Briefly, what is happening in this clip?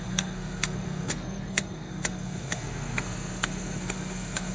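Truck-mounted crane's engine running steadily with a low hum.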